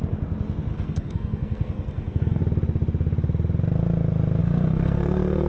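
Suzuki Satria F150 fuel-injected single-cylinder engine through a racing exhaust, pulsing at low revs while the bike crawls. About two and a half seconds in it gets louder, then it climbs in pitch as the bike accelerates.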